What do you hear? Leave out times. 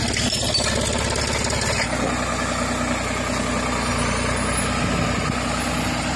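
A tractor engine running as it drags a log by cable.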